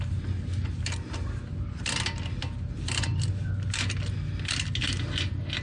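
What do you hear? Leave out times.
Socket ratchet clicking in irregular runs with light metal taps as the front brake caliper bolts are threaded in and snugged down.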